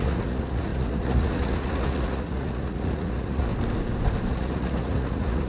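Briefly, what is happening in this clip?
Steady road noise heard inside a car's cabin on a wet road: tyres hissing through rainwater over a low drone from the engine and drivetrain.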